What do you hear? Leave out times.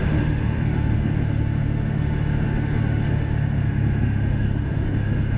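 Can-Am Commander 1000 side-by-side's Rotax V-twin engine running steadily at cruising speed on a paved road.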